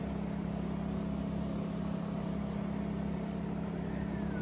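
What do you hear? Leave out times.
The golf cart's pull-start gas engine running steadily through its rear exhaust as the cart moves off and drives along.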